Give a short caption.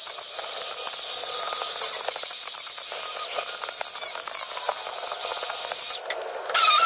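Angle grinder grinding down the weld on a steel rail's end cap.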